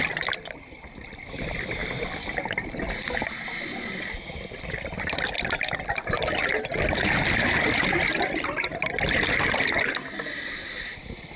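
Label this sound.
scuba bubbles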